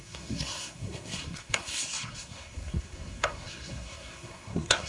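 A thin wooden turning stick scraping and sliding under a sheet of yufka on a hot metal griddle, with a few light clicks of wood on metal. A steady low wind rumble sits on the microphone.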